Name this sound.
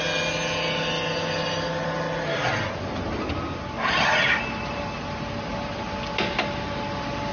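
CNC machine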